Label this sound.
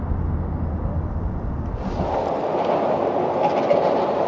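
road traffic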